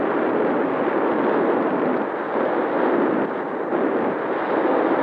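Steady rushing wind noise from air flowing over the onboard camera's microphone on an RC glider in flight.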